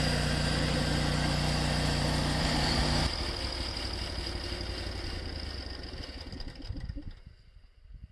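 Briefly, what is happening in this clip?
Engine of a Hud-Son HFE 36 bandsaw mill running steadily as the blade saws red oak and throws out sawdust.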